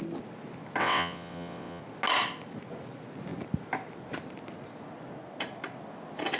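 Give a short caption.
Metal scooter parts and hand tools clinking and knocking now and then as a mobility scooter's transaxle is put back together by hand. There are about four louder knocks.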